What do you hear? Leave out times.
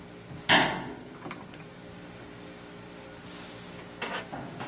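Screwdriver clicking and knocking against the water pump's retaining clips on a washing machine motor as the pump is pried loose.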